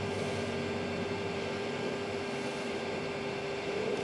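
Sovol SV01 3D printer's cooling fans running steadily at idle after power-on: an even whir with a steady mid-pitched tone and a low hum.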